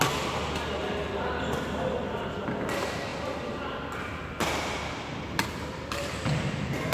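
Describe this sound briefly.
Badminton rackets striking shuttlecocks: several sharp hits at irregular intervals, each ringing on briefly in a large echoing sports hall.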